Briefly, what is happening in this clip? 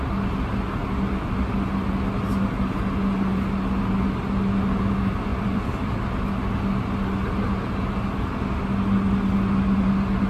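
Cabin noise of an Airbus A220-300 taxiing, its Pratt & Whitney PW1500G geared turbofans at idle: a steady rush with a low hum that swells and fades several times.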